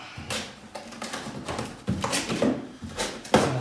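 A large cardboard box being opened by hand: the lid scraping and rustling as it is lifted off, with a few sharp knocks of cardboard.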